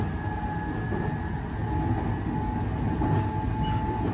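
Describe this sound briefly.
Running sound inside a JR East E531 series electric train: the traction motor whine climbs slowly in pitch as the train gathers speed, over a steady rumble of the wheels on the rails. A few clacks come from wheels crossing rail joints.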